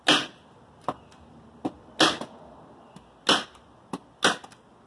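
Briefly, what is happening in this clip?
Staples being driven through house wrap into OSB sheathing: about a dozen sharp snaps at an uneven pace, five of them much louder than the rest.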